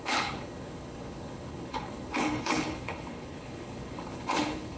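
Sharp mechanical clicks from the controls of a Califone 1455K classroom record player being set by hand. There are four loud clicks, two of them close together in the middle, with fainter ticks between.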